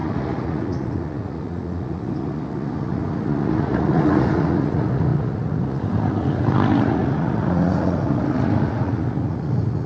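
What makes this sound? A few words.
engine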